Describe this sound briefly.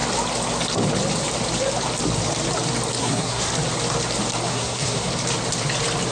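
Water running, trickling and splashing in an outdoor water play table, a steady pour from its spouts and fountain, with a few brief knocks.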